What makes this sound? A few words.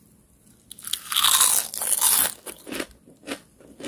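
chewing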